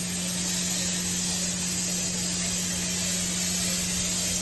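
Airless spray gun spraying putty onto a wall: a steady, even hiss over a steady low hum.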